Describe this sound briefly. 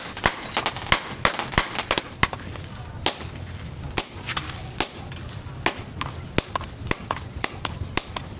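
Hand-hammer blows on red-hot steel held on a small post anvil.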